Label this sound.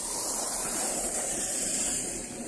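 traffic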